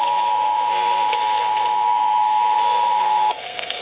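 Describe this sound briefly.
Emergency Alert System two-tone attention signal, two steady tones near 853 and 960 Hz sounding together, heard through an AM radio's speaker over a hiss of static with scattered crackles.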